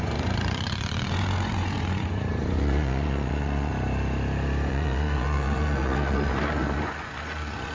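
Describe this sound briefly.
ATV engine on a Yamaha Grizzly 700 quad, heard from the handlebars, revving up and easing off under throttle as it drives across rough ground, with wind and rushing noise over the microphone.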